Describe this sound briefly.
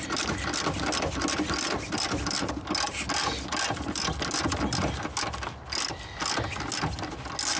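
Hand ratchet wrench clicking in quick runs of sharp ticks as the hybrid battery's mounting bolts are run down and tightened.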